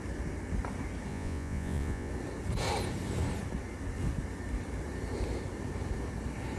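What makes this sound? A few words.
room tone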